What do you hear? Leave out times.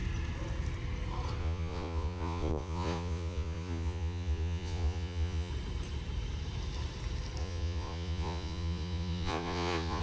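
Heavy diesel machinery running with a steady low rumble, with a held whine for stretches and sharp metal clanks now and then.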